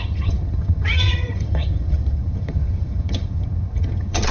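Bengal cat giving one meow about a second in, lasting about half a second. About four and a half seconds in comes a sharp, loud click from the handle of the glass balcony door.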